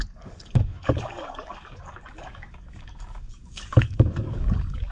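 Paddling a wooden canoe: a few sharp knocks and splashes of paddle and water against the hull, over steady water noise that grows louder near the end.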